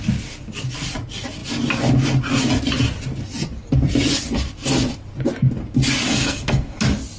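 Clear plastic set squares sliding and rubbing over drawing paper in irregular scraping strokes as they are repositioned, with one sharp tap near the end.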